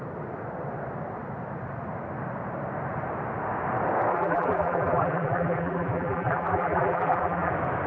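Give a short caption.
Boeing 777F's GE90 jet engines roaring through the landing rollout, most likely in reverse thrust just after touchdown.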